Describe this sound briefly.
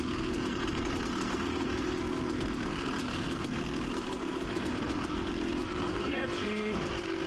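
Yamaha YZ250 two-stroke dirt bike engine running under the rider on a trail, heard on board.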